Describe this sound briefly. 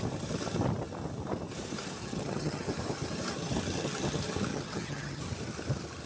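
Small motorcycle riding along a road, its engine running under heavy wind buffeting on the microphone.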